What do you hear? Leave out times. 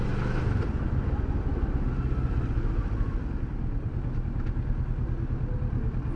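Kawasaki Versys 650's parallel-twin engine running at low road speed.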